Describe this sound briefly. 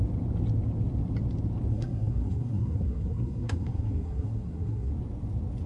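Steady low rumble of a 2020 Ram 1500 Rebel pickup driving at low speed, under 30 mph, heard inside the cab: engine and road noise, with a few faint ticks.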